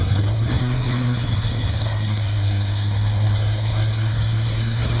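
Toyota rock-crawling buggy's engine running steadily at low revs as the buggy crawls over rock, a steady low engine note.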